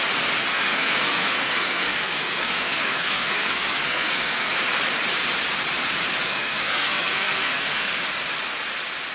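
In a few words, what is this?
noise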